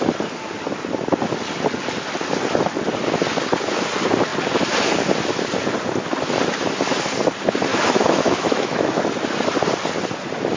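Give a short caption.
Wind buffeting the microphone over water rushing and splashing along the hull of a Faurby 36 sailing yacht beating close-hauled through chop.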